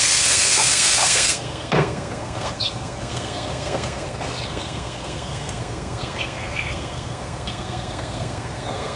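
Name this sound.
aerosol spray can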